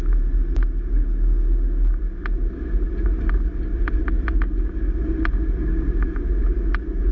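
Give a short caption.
Steady low rumble of a vehicle driving slowly, picked up by a camera mounted on the vehicle, with scattered sharp clicks and knocks throughout.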